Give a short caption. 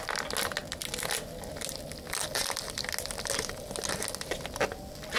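Plastic ice cream wrapper crinkling and tearing as gloved hands open it.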